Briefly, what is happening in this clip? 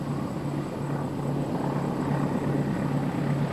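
Distant diesel locomotive hauling a passenger train.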